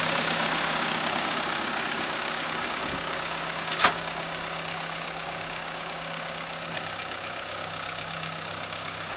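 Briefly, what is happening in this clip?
Case 580C loader backhoe's engine running as the machine drives past on gravel. It grows louder as the machine comes close and fades as it moves away, over a steady low engine tone.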